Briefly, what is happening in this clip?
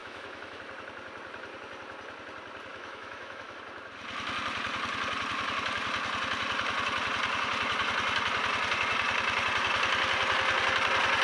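Single-cylinder diesel engine of a Quick G1000 two-wheel hand tractor running steadily under load as it churns through paddy mud. It fades as the tractor moves away.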